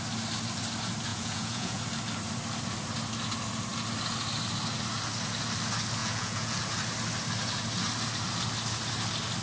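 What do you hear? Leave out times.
John Deere 6620 combine harvesting corn: a steady diesel engine drone under a broad hiss of crop going through the corn head.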